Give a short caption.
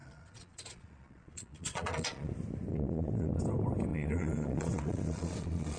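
A socket, extension and long bar being worked under a van against a seized DPF fuel vaporizer fitting that will not undo. It gives a few sharp clicks and knocks and rough scraping.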